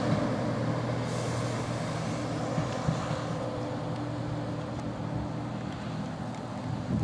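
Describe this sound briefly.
Class 170 Turbostar diesel multiple unit approaching, passing over the level crossing and going away.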